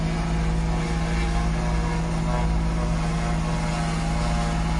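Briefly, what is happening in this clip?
A tractor-drawn forage harvester and the tractors working with it running steadily as they chop grass into a silage trailer: a constant diesel drone with a steady hum that does not change.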